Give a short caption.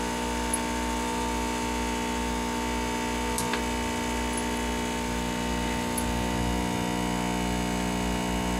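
BlackJack SolderWerks BK4050 hot air rework station running with a steady hum of several pitched tones, blowing hot air at 215 °C onto a laptop GPU in the final stage of a reflow. A few light clicks are scattered through it.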